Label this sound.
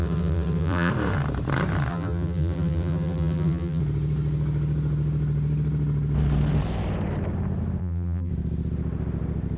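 motorcycle engine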